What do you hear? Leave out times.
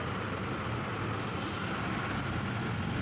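Steady low mechanical droning hum with an even hiss above it.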